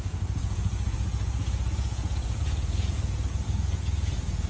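Motorcycle engine idling: a steady, rapid low putter.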